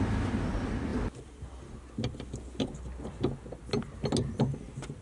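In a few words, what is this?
camera rig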